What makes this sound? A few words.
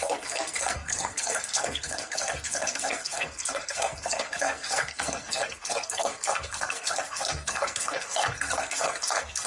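dog drinking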